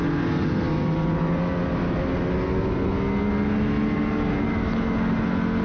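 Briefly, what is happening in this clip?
Ski-Doo Renegade 850's two-stroke twin engine running steadily at low trail speed.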